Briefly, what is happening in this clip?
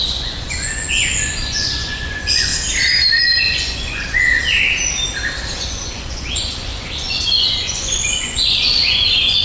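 Several forest birds singing at once, a continuous chorus of overlapping chirps, trills and short whistled phrases, over a steady low rumble of outdoor background noise.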